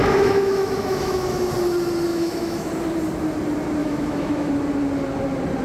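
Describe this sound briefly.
Ezh3 metro train's traction motors whining as it pulls into a station and brakes, the whine falling steadily in pitch as it slows, over wheel-on-rail rumble.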